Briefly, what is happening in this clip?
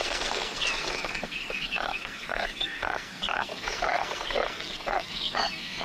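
Wild birds calling over one another.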